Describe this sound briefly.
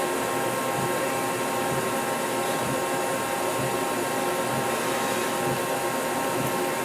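Milltronics RH-25 CNC mill running, a steady machine whir with several held tones.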